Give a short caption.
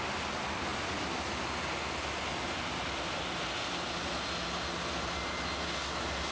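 Steady rushing noise, loud and even, with a faint low hum underneath.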